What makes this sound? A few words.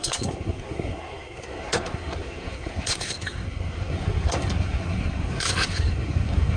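metal hardware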